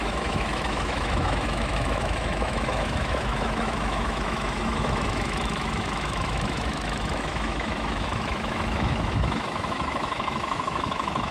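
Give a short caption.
Scania R440 tractor unit's 13-litre six-cylinder diesel engine idling steadily.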